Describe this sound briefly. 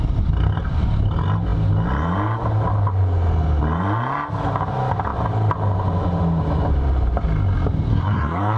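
Straight-piped, stage 1-tuned BMW 1 Series exhaust, the engine free-revved while the car stands still.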